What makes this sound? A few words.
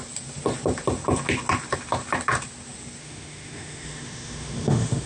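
syringe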